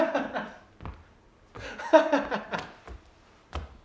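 A man laughing out loud in two bouts of rapid pulsed laughter, with a single sharp click near the end.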